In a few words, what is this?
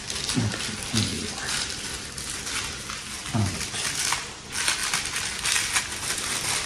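plastic wrap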